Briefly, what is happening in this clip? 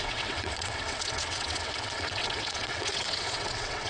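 Small cubed potatoes sizzling in goose fat in a Ridge Monkey sandwich pan on a wood-burning stove: a steady sizzle with scattered spits and crackles.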